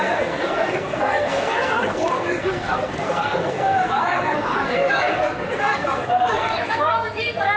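Several people talking at once, overlapping voices and chatter in a large room.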